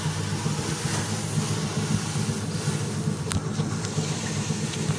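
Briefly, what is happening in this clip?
A motor running steadily with a constant low hum and hiss.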